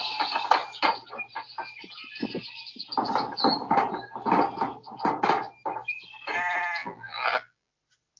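Sheep bleating as they stand crowded in a metal-panelled chute, with irregular knocks and rattles throughout and one longer bleat shortly before the end.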